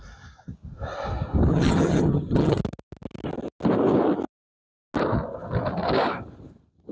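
Strong wind buffeting the microphone in loud, rough gusts, cut off abruptly by a few short dead silences.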